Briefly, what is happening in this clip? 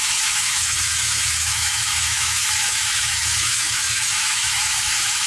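Chicken pieces sizzling in hot oil in a steel pot.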